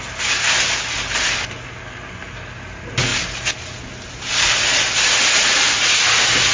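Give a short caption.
Red sauce with rice cakes simmering and sizzling in a nonstick wok on a gas stove, with occasional clinks of a utensil against the pan. The sound comes in several separate stretches that cut off abruptly.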